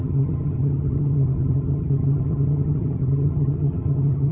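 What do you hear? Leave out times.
Inside the cabin of an ATR 72-600, the twin turboprop engines and propellers drone as a steady low hum.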